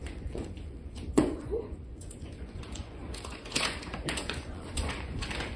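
Plastic squeeze bottle of okonomi sauce being squeezed, the sauce spluttering out in small clicks and crackles that come thicker from about three and a half seconds in, with a single sharp tap about one and a half seconds in.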